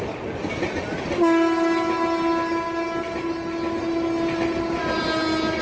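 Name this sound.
train horn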